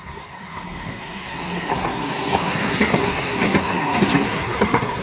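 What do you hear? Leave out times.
A Dortmund Stadtbahn light-rail car (Stadtbahnwagen B) passing close by on ballasted track.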